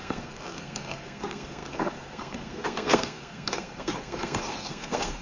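Hands handling and opening a cardboard product box: scattered light taps, scrapes and rustles of cardboard, with one sharper knock about three seconds in.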